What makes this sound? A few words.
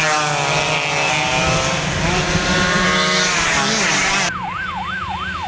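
motorcycle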